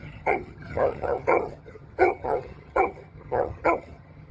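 Samoyed barking: about nine short, sharp barks, some in quick pairs, starting about half a second in.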